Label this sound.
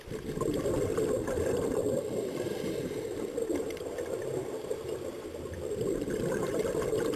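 scuba bubbles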